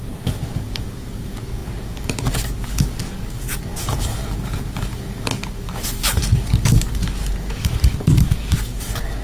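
Typing and clicking on a Microsoft Wedge Bluetooth keyboard and mouse: scattered light key clicks, with a few louder taps between about six and eight seconds in.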